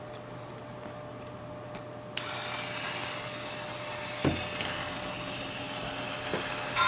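A toy figure being handled and set down on a wooden table: a sharp click about two seconds in, then a steady hiss, and a single knock a little past halfway as the figure is stood on the tabletop.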